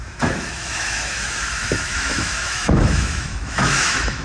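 A vehicle door shut with one heavy thump about three seconds in, with lighter knocks and handling noises before and after, over a steady hiss.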